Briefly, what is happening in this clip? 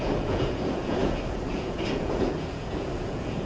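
Moscow Metro Moskva-2020 train running through the tunnel between stations, heard from inside the passenger car.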